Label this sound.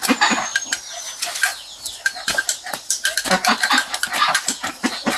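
duck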